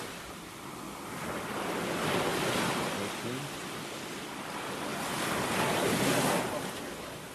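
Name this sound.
ocean waves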